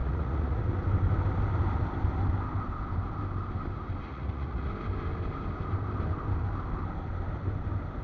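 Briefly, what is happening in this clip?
Motorcycle engines running while riding through bends, heavily mixed with wind rush on the microphone.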